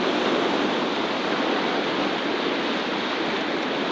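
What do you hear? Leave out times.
A steady rushing noise with no distinct events, swelling somewhat in loudness a few times.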